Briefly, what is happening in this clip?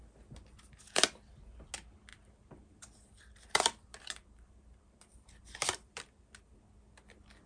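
A deck of tarot cards being shuffled by hand.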